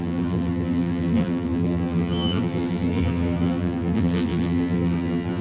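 Steady low hum of a store's room tone, with a brief faint chirp about two seconds in and a few light clicks about four seconds in.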